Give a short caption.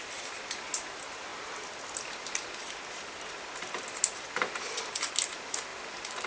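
Crinkly plastic wrapper of a small hard sour sweet being twisted open by hand.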